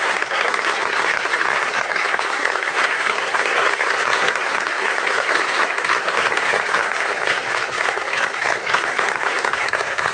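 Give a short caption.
A large crowd applauding at length in a standing ovation.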